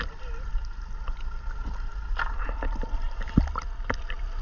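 Sea water sloshing and lapping against a handheld action camera at the surface, with a steady low rumble of water and wind on the microphone and scattered short splashes, the loudest a little past the middle.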